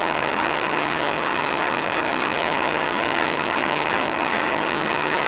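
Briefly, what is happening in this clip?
Steady hiss and hum of machinery, with a few faint steady tones running through it and no sudden knocks or changes.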